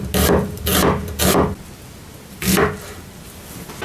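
Chef's knife slicing an onion into quarter rings on a wooden cutting board: five cuts through the onion and onto the board, four in quick succession, then one more after a pause.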